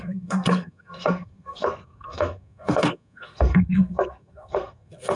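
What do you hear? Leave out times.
Kitchen knife dicing red bell pepper strips on a wooden cutting board.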